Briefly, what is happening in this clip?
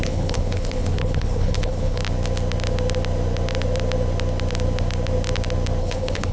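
Steady low hum with irregular crackles of static, as heard on a Cessna 152's headset intercom and radio audio line, with the engine's drone faint behind it.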